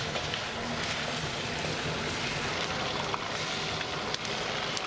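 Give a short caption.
Crab frying hard in a very hot wok over a high-flame gas burner: a loud, continuous sizzle and hiss with the burner's roar under it, and a few sharp clicks of the metal ladle against the wok.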